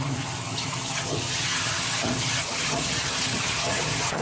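A steady hiss under a low hum; the hum stops a little under three seconds in. Near the end comes one short, loud knock-like noise.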